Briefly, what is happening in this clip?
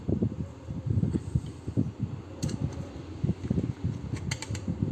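Plastic cover and faceplate of a surface-mount dimmer switch box being fitted back on by hand: irregular clicks and taps of plastic parts snapping and knocking together, over handling noise.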